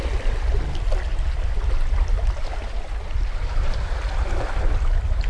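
Small sea waves washing and lapping against the base of a rocky point, with wind rumbling on the microphone.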